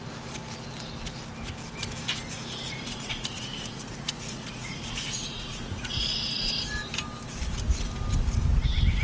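Birds chirping and insects in the background, over scattered light clicks of a hand ratchet and metal parts on a transmission case. A low rumble rises near the end.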